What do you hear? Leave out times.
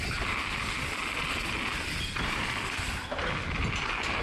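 Mountain bike riding fast down a gravel trail: tyres crunching and rumbling over loose stones, with wind buffeting the microphone. The noise is steady and rough, with no distinct single knocks.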